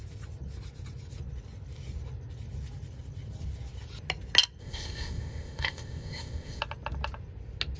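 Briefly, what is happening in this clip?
A wooden spatula rubbed by hand with a small pad, in steady back-and-forth strokes. It is broken by a few sharp knocks.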